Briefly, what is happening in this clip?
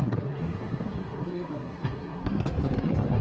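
Starmine fireworks, rapid-fire aerial shells bursting over the sea.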